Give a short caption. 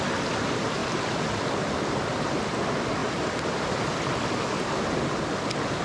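Mountain stream water rushing, a steady even noise that does not let up.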